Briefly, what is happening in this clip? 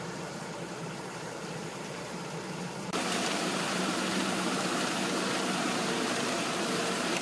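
Engine of a Pattenden Falcon Mk III cider apple harvester running steadily.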